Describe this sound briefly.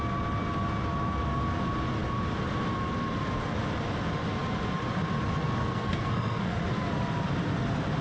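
John Deere 6155R tractor's diesel engine running steadily under load as its front snowplow pushes snow along the road.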